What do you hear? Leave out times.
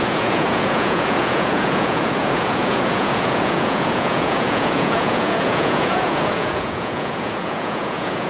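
Steady rush of water pouring through Folsom Dam's failed spillway gate.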